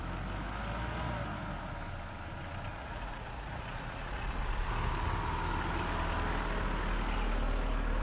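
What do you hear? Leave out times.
A vehicle's engine running as it drives along.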